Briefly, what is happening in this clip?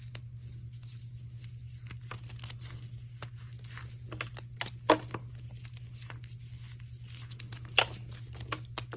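Hands crushing and crumbling dried-out reformed chalk in a foil tray: scattered crisp crunches and crackles, with a few louder clusters of crunching. The chalk has dried hard, so it breaks with a crunch rather than a soft puff.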